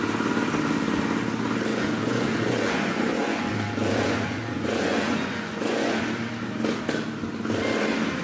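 Honda CRF250 single-cylinder four-stroke engine running, with the throttle blipped again and again, so the revs rise and fall every second or so.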